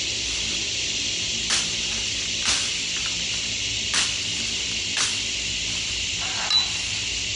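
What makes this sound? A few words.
cane cutter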